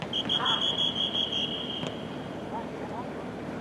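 Referee's pea whistle blown in one long, warbling blast of about a second and a half, signalling a stoppage in play. It comes just after a sharp thump, and a short shout overlaps its start.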